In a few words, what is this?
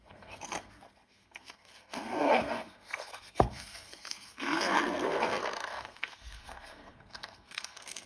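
zipper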